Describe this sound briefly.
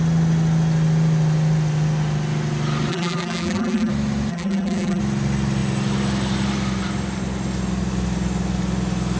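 Cummins ISX15 diesel engine of a Kenworth T800 tractor-trailer running steadily under way.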